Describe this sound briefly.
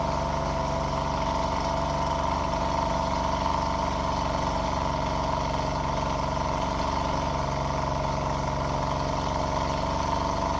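Engine of the Whoopie Cat, a tracked snow vehicle, running steadily as it drives across snow: an even drone with a constant whine.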